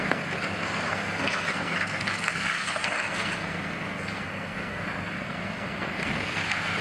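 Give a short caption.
High-reach demolition excavator's diesel engine running steadily under a constant crackle and clatter of concrete and brick breaking and falling as its jaws pull at the building.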